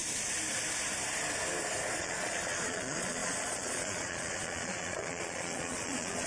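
Onion, celery and capsicum sizzling steadily in oil in a hot pan, stirred with a wooden spoon. A single light knock about five seconds in.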